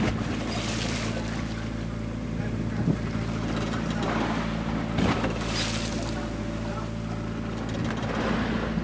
Rifles. Mentawai islands (West Sumatra. Indonesia)
The sea hitting the boat.
we must wait ... no waves